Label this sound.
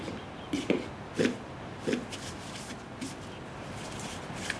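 footsteps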